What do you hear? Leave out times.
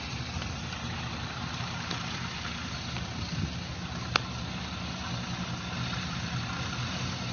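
Diesel tractor engines running steadily, heard from across a field.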